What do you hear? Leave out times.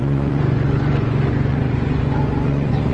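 Small gasoline engine of an antique-style amusement-park ride car running steadily under way, a continuous low drone with a fast, even pulse.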